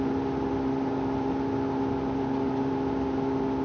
boat in water goin